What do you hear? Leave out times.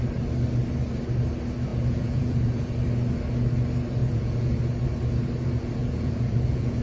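Steady low drone of a ship's engine running, an unbroken hum with no change in pitch.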